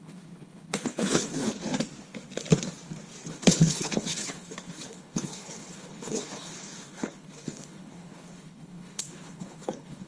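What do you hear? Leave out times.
A cardboard shipping box being opened by hand: flaps pulled back and paper and cardboard rustling in scattered bursts.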